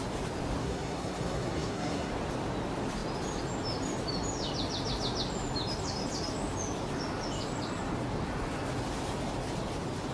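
Small songbird calling: scattered high chirps and, near the middle, a short rapid trill of about six notes, over a steady low background noise.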